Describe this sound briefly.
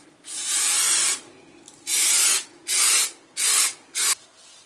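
Aerosol spray adhesive being sprayed onto a hardboard trim panel in many short hissing bursts.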